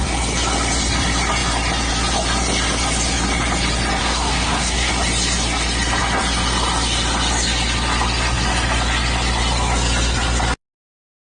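Hypertherm Powermax 45 plasma torch on a CNC table cutting steel plate: a steady, loud hiss of the plasma arc and air with a low hum underneath, cutting off suddenly near the end.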